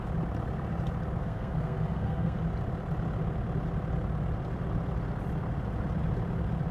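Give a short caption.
Car engine and tyres on a dirt road, heard from inside the cabin while driving: a steady low rumble.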